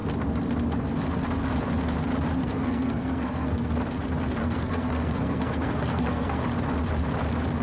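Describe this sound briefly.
Car driving in the rain, heard from inside: a steady engine and road drone under the hiss of rain, with many irregular raindrop ticks.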